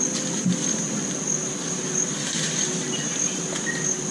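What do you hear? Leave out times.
A high-pitched insect trill, steady with a slight pulse, over a faint hiss of mangrove ambience.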